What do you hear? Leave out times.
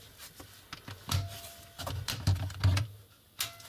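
Scattered plastic clicks and knocks from handling a Lenovo IdeaPad laptop: the battery being unlatched and pulled out, and the laptop set down and turned over on a cloth-covered table.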